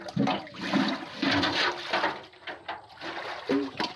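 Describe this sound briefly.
Water being scooped up and poured out of a metal pot, splashing down again and again in repeated surges, as a shallow pool is bailed out by hand.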